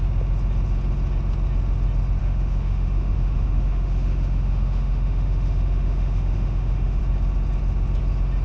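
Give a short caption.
Sailing yacht's inboard engine running steadily under way, a constant low drone with no change in speed.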